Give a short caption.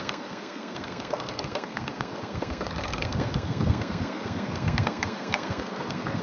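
Winter outdoor ambience: dense crackling over a steady rush of wind and rustling trees.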